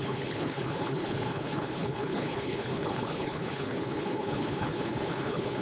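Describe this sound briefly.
Robinson R66 helicopter running on the ground, its Rolls-Royce RR300 turboshaft engine turning the main rotor. The sound is steady: a constant turbine whine over the rotor's noise.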